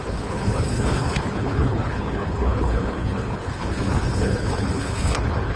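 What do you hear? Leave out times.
Vehicle assembly-plant floor noise.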